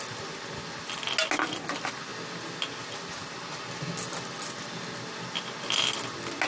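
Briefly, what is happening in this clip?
Glass marbles rolling and clacking on a marble run, with scattered hard clicks.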